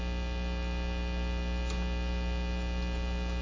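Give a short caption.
Steady electrical mains hum with a stack of overtones, unchanging throughout, with a few faint clicks of keys being typed.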